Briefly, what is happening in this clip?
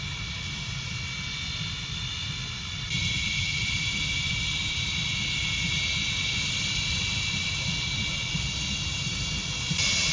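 Antonov An-225 Mriya's six turbofan jet engines running at taxi power: a steady high whine over a low rumble.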